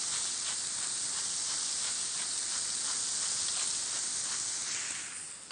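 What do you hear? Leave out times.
Diced vegetables sizzling steadily as they fry over a high flame in a cast-iron kazan.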